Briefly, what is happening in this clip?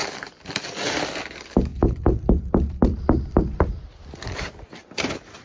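Knuckles rapping on a moose calf hide frozen solid on its frame.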